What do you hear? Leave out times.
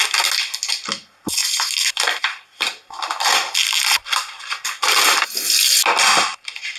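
Food packaging being unwrapped and handled: foil and a cardboard box of soft cheese being torn open, a plastic berry punnet crackling, and a paper bread bag rustling.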